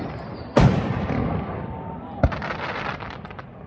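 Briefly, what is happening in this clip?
Aerial firework shells bursting close overhead.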